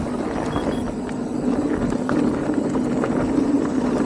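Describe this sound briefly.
Electric mountain bike ridden down a dirt trail: a continuous rapid clatter of tyres, chain and frame over roots and bumps.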